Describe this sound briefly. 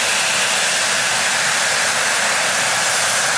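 Steam locomotive blowing off steam: a steady, loud hiss that holds unbroken throughout.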